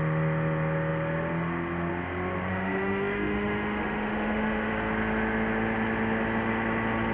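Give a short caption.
Boat's outboard motor running at speed, heard from on board with the rush of the wake and wind.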